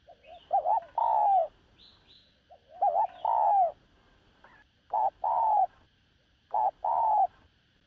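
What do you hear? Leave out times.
Spotted dove cooing over and over.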